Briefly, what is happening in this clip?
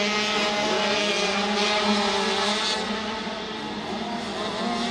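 Crosskart racing engines at high revs, several karts at once, the pitch rising and falling as they brake, corner and accelerate.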